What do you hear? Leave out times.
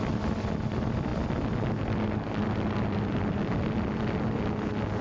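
Drone's electric motors and propellers humming steadily, the pitch wavering up and down as the motors change speed, with wind noise on the microphone.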